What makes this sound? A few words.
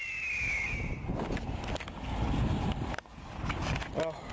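camera handling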